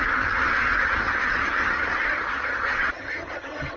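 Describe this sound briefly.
A large flock of domestic ducks quacking together in a dense, continuous din.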